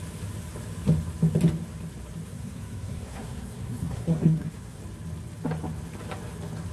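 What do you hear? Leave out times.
Pork lung and potato slices simmering in broth in a nonstick pan, a steady bubbling hiss, with scattered light knocks and clicks as wooden chopsticks stir and turn the pieces against the pan.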